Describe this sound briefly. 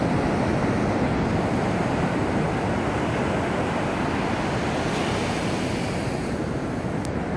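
Distant Atlas rocket launch rumble reaching the shore.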